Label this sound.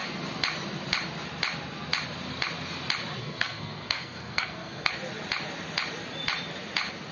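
hammer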